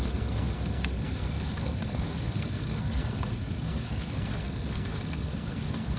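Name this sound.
rain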